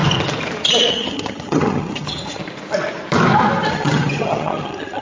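Volleyball being struck during a rally: about three sharp smacks, roughly a second apart in the first half, each echoing in a large sports hall.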